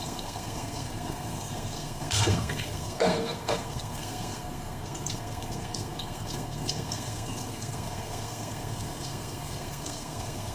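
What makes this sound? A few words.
water tap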